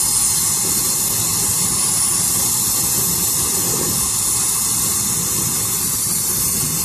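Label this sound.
gas torch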